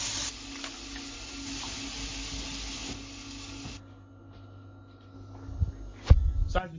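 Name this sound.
frying pan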